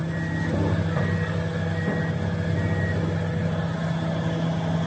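Komatsu PC400-7 excavator's six-cylinder diesel engine running steadily with a deep hum while the boom and arm are worked. Faint short high beeps repeat until about three seconds in.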